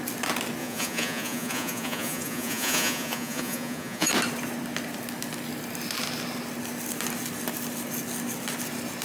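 Light clicks, taps and soil rustling from a small terracotta pot being handled as a rooted cactus cutting and its gritty potting mix are worked out of it, with one sharper knock about four seconds in.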